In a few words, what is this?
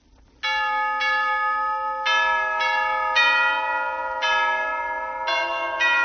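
bells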